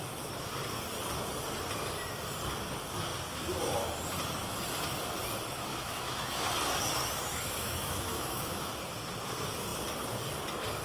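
Slot cars' small electric motors whining around the track, the pitch rising and falling again and again as the cars speed up and slow down, over a steady hiss.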